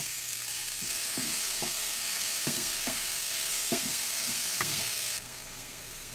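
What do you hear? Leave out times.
Diced potatoes and ground meat sizzling in a hot nonstick frying pan, stirred with a wooden spoon that clicks and knocks against the pan now and then.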